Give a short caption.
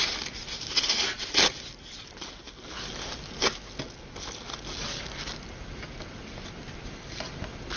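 Padded paper mailer being torn open and handled: paper tearing and crinkling in several bursts, with a few sharp clicks.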